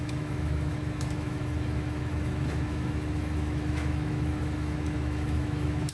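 A steady motor hum, a low rumble with one constant drone, drops off suddenly about six seconds in. Over it come a few faint clicks of metal tongs against the pot as spaghetti is lifted out.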